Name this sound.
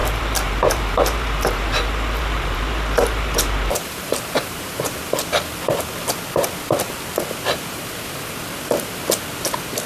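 tapping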